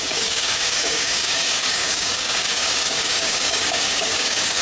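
Anchovies and garlic sizzling in hot olive oil in a frying pan while a wooden spatula stirs them: a steady hiss with a few faint pops. The anchovies are being browned over a slightly raised flame.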